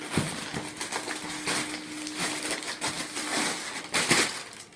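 Plastic courier bag crinkling and rustling in irregular bursts as a cardboard shoe box is pulled out of it, busiest about four seconds in.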